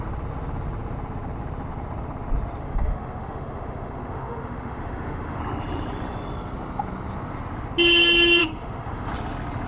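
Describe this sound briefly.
Riding noise on a Royal Enfield Thunderbird 350X single-cylinder motorcycle: a steady low rumble of engine and wind.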